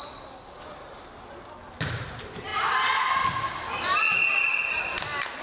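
Indoor volleyball struck hard with the hand in a serve: a single sharp smack about two seconds in, echoing in the gym. It is followed by a burst of loud shouting voices as the rally starts.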